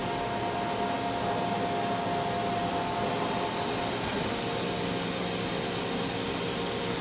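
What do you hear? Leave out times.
HNK HB-130 CNC table-type boring mill running under power: a steady hiss with several whining tones that drop out or change pitch a few times.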